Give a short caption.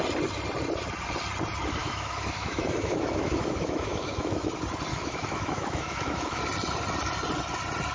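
Six-cylinder engine of a Thai long-tail boat running steadily under way, with the rush of wind and water over it.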